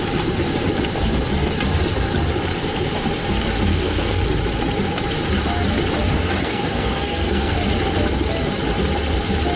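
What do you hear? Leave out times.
Coconut mixture sizzling in a pot while it is stirred, cooked to draw out the oil, with a few sharp clicks of the spoon against the pot.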